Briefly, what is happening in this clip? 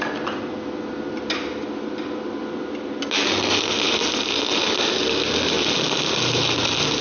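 Electric arc welding on a mild-steel box-section stair stringer.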